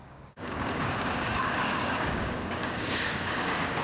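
Caterpillar excavator tearing down a metal-roofed barn: a steady engine hum, then from just under a second in a loud, continuous crunching and scraping of sheet-metal roofing and building debris being pulled apart, with a few sharper metallic knocks.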